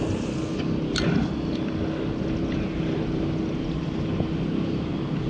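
Low, steady wind and water noise around a small boat, with a faint steady hum underneath and one short sharp click a little over half a second in.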